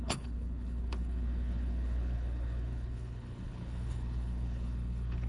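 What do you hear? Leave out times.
Steady low hum of an idling diesel engine, with sharp metallic clinks and rattles from a lock and the trailer's door latch hardware being handled.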